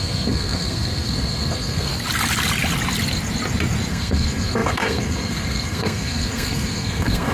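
Night insects trilling steadily at a high pitch. Water sloshes about two and a half seconds in, followed by a few sharp knocks, the loudest about four and a half seconds in, as the pot and basin are handled.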